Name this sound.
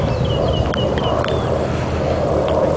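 birds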